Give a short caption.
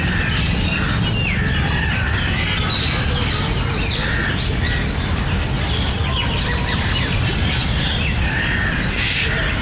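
Many wild birds chirping and singing together in a dense chorus of short, high calls over a steady low background rumble.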